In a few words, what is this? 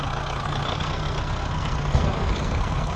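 tractor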